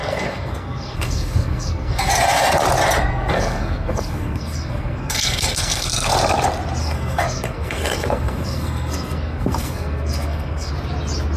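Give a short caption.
A pedestal fan being taken apart by hand: the wire grilles and plastic blade and hub parts clicking, knocking and rattling as they are handled.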